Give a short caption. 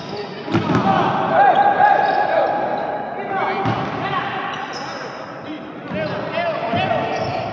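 Basketball dribbling and bouncing on a wooden gym floor, with indistinct players' voices and shouts in a large, echoing hall.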